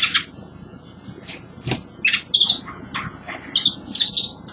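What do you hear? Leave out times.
Small caged finches chirping: short calls and twitters come in quick, scattered runs.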